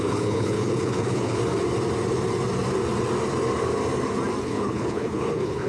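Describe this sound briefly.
A pack of Hobby Stock dirt-track race cars running together around the oval, their engines making a loud, steady roar.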